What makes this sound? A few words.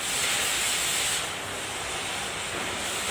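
hiss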